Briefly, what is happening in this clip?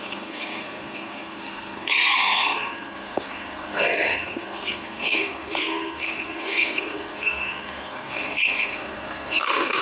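Insects making a steady high-pitched drone.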